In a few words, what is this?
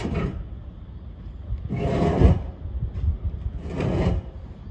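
wood scraping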